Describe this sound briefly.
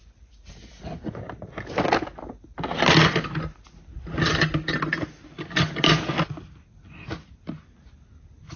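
Hard plastic parts of a spill-proof coolant funnel kit being handled.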